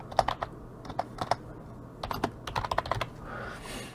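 Keys on a computer keyboard being typed in several quick runs of clicks as a word is entered.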